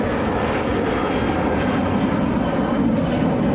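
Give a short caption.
The twin jet engines of a Jetstar Airbus A320-family airliner running at takeoff thrust as it climbs out.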